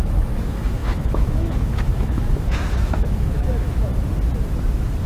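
A single sharp crack of a tennis ball being struck right at the start. A few faint ticks follow over a steady low outdoor rumble.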